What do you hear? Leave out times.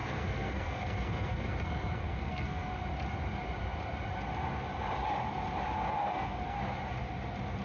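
Interior running sound of a JR E217 series electric multiple unit at speed: a continuous rumble of wheels on rail with steady tones held throughout.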